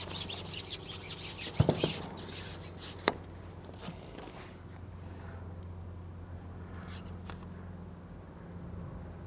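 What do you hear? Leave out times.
Carbon fishing pole sliding and rubbing through the hands as it is shipped back to bring in a hooked fish, with a few sharp clicks.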